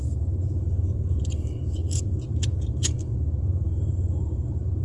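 Steady low rumble of a car running, heard inside the cabin, with several sharp clicks between about one and a half and three seconds in from a lighter being struck; its flame is lit by about four seconds in.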